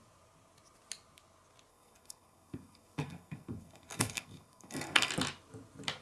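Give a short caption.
Plastic K'nex rods and connectors clicking and snapping together as they are handled and assembled.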